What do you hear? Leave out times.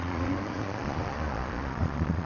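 Steady traffic noise from cars on nearby roads.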